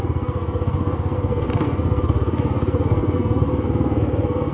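Yamaha Fazer FZ25 motorcycle's single-cylinder engine running steadily while the bike is ridden along a street, heard from the rider's position.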